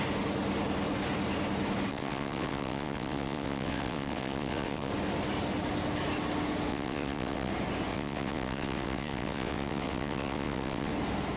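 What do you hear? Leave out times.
Several vintage stationary engines running together in a machinery shed: a steady mechanical hum with scattered clicks and knocks, getting gradually quieter.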